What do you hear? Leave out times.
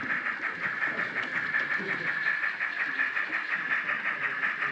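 Model steam locomotive on a railway layout giving a steady, evenly pulsed hissing beat, like a fast steam chuff, over faint crowd chatter.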